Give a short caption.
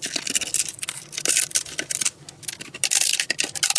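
Pliers pulling and snapping 3D-printed PETG support material off a print: an irregular run of plastic crackles, snaps and scrapes with short pauses between.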